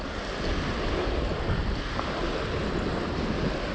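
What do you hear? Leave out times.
Strong gusty wind buffeting the microphone: a steady noisy rush with a heavy, uneven low rumble.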